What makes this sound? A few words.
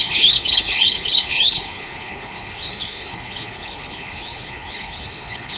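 bird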